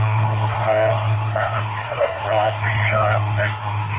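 Speech: a voice coming through a small speaker, thin and narrow like a phone call, over a steady low hum.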